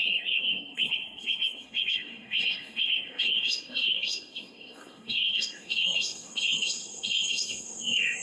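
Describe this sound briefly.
Forest birds chirping in quick, repeated phrases, several overlapping.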